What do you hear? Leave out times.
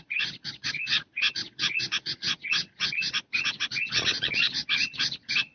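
Bird-lure recording of a noisy flock of bulbuls calling.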